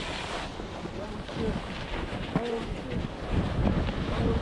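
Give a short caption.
Wind rushing over an action-camera microphone during a downhill snowboard run, with the board sliding and scraping over packed snow.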